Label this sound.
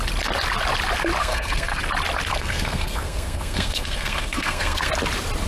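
water splashing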